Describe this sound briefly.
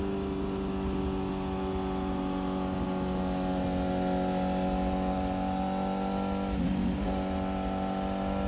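BMW S1000RR's inline-four running through an Arrow titanium full exhaust, holding a steady high note at constant throttle.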